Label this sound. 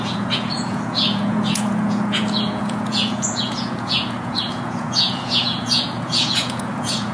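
sparrow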